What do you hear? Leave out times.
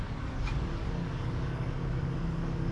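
Car-hauler truck's engine idling steadily.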